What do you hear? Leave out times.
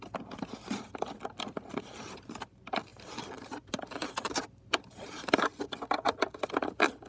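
A coin scraping, tapping and clicking against plastic and foam packaging in a steady run of small irregular scratches, as it is used to work a diecast car free.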